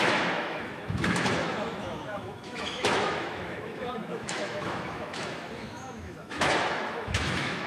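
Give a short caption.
Squash rally.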